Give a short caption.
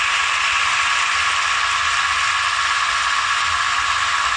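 Märklin H0 model trains running on metal track: a steady hiss of wheels rolling and electric motor whine.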